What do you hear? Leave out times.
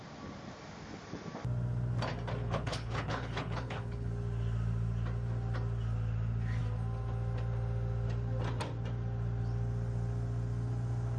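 Diesel engine of a tracked hydraulic excavator running steadily.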